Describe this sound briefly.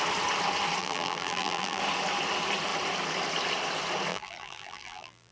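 Liquid poured from a pan through a cloth-lined metal colander into a plastic fermenting bucket, splashing steadily. The cooled kidney bean and raisin must is being decanted for fermenting.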